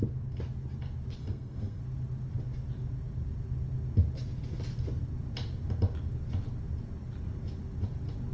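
Steady low room hum with scattered light clicks and taps throughout, one a little louder about halfway through.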